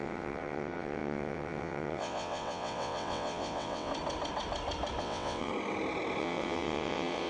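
Engine sound of a radio-controlled model truck: a steady hum, then a fast even knocking of about six beats a second for some three seconds, settling into steady running.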